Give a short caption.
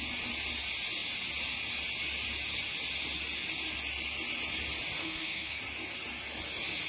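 Smith oxy-LPG jeweller's torch with a size 7 tip, its flame hissing steadily at high regulator pressure as it melts scrap silver in a crucible.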